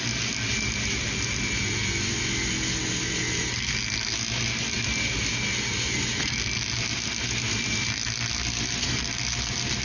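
Flex-shaft rotary tool running steadily with a 1-inch, 1,000-grit sanding disc on a foam pad, rasping against a sterling silver piece as it is sanded toward a polish.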